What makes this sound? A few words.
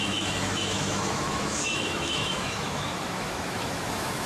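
traffic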